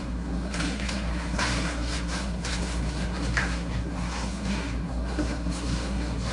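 Spoon gently stirring cake batter in a mixing bowl to fold in baking powder: soft scrapes and taps about once a second, over a steady low hum.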